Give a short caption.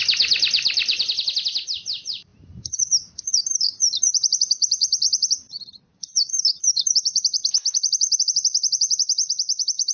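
Caged small songbirds singing loud, high, rapid trills. The audio is a string of spliced recordings that cut in and out abruptly several times.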